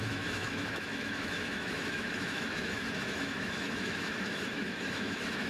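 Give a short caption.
Passenger train coaches rolling on the rails at speed, heard from an open coach window: a steady running noise with a thin, steady high wheel squeal as the train takes a curve.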